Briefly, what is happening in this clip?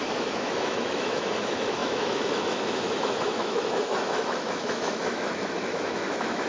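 Empty covered hopper cars of a long freight train rolling past: the steady rumble and rattle of steel wheels on the rails.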